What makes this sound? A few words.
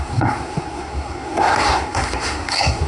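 kitchen utensils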